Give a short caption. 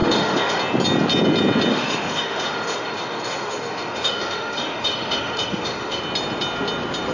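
Railroad grade-crossing warning bell ringing in rapid, evenly spaced strikes over the fading rumble of a train moving away.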